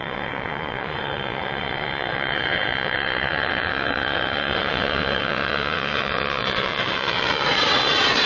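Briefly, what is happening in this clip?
Twin-engine jet airliner passing low overhead on final approach with its landing gear down.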